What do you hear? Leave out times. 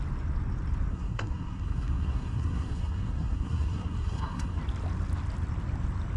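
Steady wind rumble on the microphone at the water's edge, with small waves lapping at the sand and a few faint clicks.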